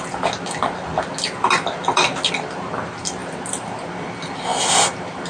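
Close-up eating sounds: soft wet mouth noises of chewing steamed kabocha squash with melted cheese, and scattered light clicks of chopsticks against the squash and plate, two of them sharper a little after one and a half seconds in. A short hiss comes about four and a half seconds in.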